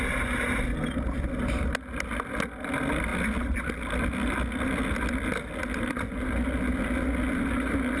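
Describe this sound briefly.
Steady rumble and wind buffeting from a Giant Trance full-suspension mountain bike rolling over pavement, heard from low on the frame. Scattered knocks and clicks come through, most of them past the two-thirds mark.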